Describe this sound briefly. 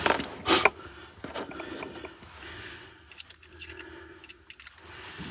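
Hand screwdriver turning a screw into a camper's wall panel: faint scraping and small clicks of the driver and screw.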